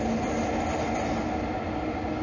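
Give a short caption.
EF64 electric locomotive running through the station.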